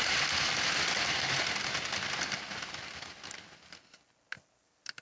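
HO scale model train, a Bachmann B23 diesel locomotive and its cars, rolling along the track with a steady rattle of wheels and motor that fades out as the train slows to a stop about four seconds in. A few faint clicks follow.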